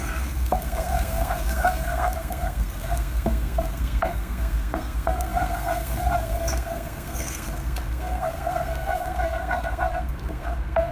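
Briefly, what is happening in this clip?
Butter melting and sizzling in hot caramel while a bamboo spoon stirs it round a pot, scraping the pan in repeated strokes with a few sharp knocks against the pot.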